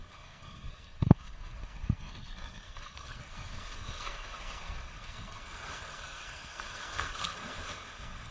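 Small waves washing and splashing against the stone jetty blocks, with two short low thumps about a second and a half and one and a half seconds in.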